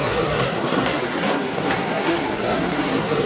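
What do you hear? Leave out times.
New York City Subway R179 train passing on the track behind the columns, with a steady rumble, repeated clacks of the wheels over rail joints and a faint whine.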